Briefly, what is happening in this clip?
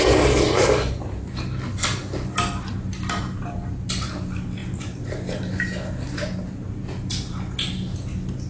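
Slurping of rice noodles and broth of bún bò Huế from a bowl.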